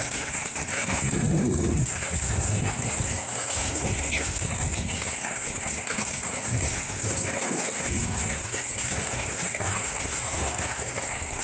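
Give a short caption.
Heavy thunderstorm rain pouring steadily, with gusts of wind buffeting the microphone in low rumbling swells.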